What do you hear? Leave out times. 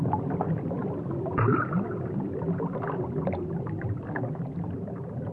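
Muffled underwater bubbling and gurgling with scattered knocks, the dull sound of a diver's air heard under water.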